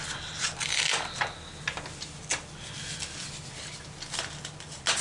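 Scattered crinkles and small clicks of protective plastic being peeled and pulled off a new laptop LCD panel, with a sharper crackle about a second in and again near the end. A faint low steady hum runs underneath.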